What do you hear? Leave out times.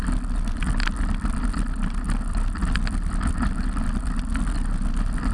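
Steady wind rush on the microphone of a handlebar-mounted camera on a moving road bike, mixed with tyre and road rumble on tarmac. Scattered small clicks and rattles sound now and then.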